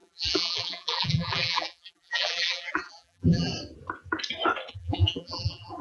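Irregular rustling and bumping handling noise: short bursts of rubbing and light thuds, close to a headset microphone as the wearer moves about.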